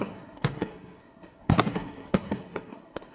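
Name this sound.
fireworks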